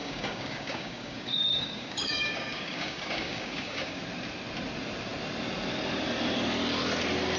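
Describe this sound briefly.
Vintage electric tram with its trailer car rolling past on the track, wheels clicking over rail joints, running noise swelling as it passes.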